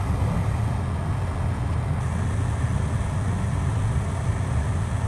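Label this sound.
hot air station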